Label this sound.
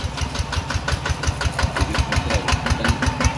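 engine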